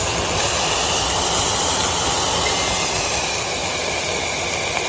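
Firework fountain burning, spraying sparks: a steady loud hiss that slowly gets a little quieter.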